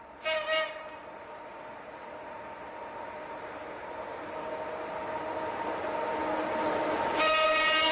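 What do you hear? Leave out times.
Electric locomotive of a Vest Trans Rail freight train approaching through a station.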